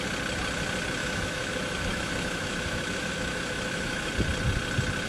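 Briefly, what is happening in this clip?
A vehicle engine idling steadily.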